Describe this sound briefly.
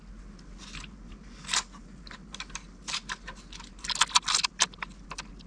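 Small clicks, taps and scrapes of hands working on an opened radio-control transmitter's plastic case and parts, with a small screwdriver turning screws.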